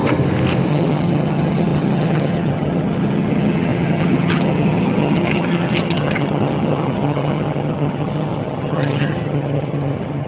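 A steady low motor hum with a few light clicks and ticks over it.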